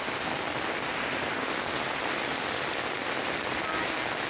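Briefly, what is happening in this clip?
Steady rain falling on wet grass and standing water: an even, unbroken hiss.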